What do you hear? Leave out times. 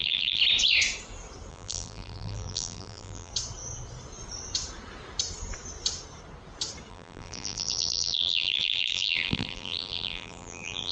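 A bird calling from the surrounding trees.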